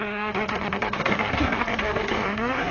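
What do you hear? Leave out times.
Turbocharged Honda Civic's four-cylinder engine revving up and down repeatedly in the burnout box.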